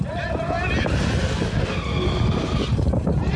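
Drag car at the start line, engine running and tyres squealing in a burnout that swells about one and a half seconds in and fades near the end, with nearby voices and a steady low rumble.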